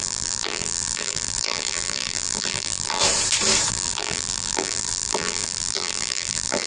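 Metal spoon stirring and scraping black myrobalans (halela siyah) frying in desi ghee in a black pan: sharp scrapes and clicks about twice a second over a steady faint sizzle. The fruits are at the stage of puffing up and turning from black to brown.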